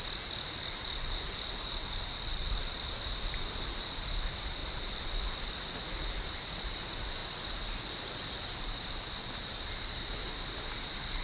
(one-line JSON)
{"title": "Shilin District, Taipei - Early in the morning", "date": "2012-06-23 05:40:00", "description": "Early in the morning, River bank, Sony PCM D50 + Soundman OKM II", "latitude": "25.12", "longitude": "121.57", "altitude": "165", "timezone": "Asia/Taipei"}